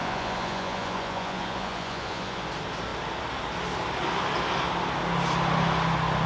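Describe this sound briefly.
A small engine running steadily.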